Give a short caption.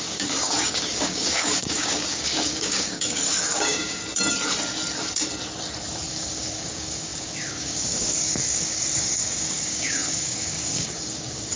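Spice paste sizzling in oil in a metal kadai while a metal spatula stirs and scrapes it: the masala is being fried down.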